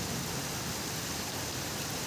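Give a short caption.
Heavy rain pouring steadily onto clay-tiled roofs and trees, an even hiss with scattered drop ticks.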